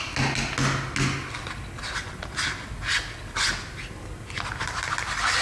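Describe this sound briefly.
Scattered plastic clicks and taps, in small clusters, from Barbie fashion dolls being handled and moved.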